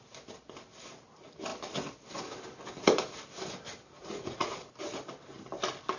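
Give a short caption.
A small cardboard box scraping and rustling as a Bracco Italiano puppy chews at it and pushes and drags it about, in irregular bursts of scratching with a few sharper knocks.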